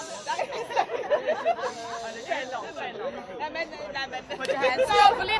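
Several women talking and exclaiming over one another in lively, overlapping chatter.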